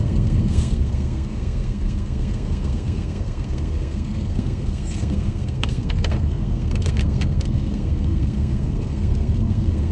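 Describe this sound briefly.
Car cabin noise while driving on a wet road: a steady low rumble of engine and tyres, with scattered light ticks and taps from rain on the windscreen.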